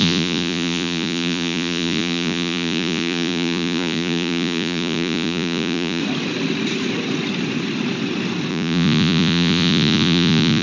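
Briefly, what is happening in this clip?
Steady splash and hiss of a plaza fountain's rows of small water jets falling onto wet stone, with a little rise and fall in level.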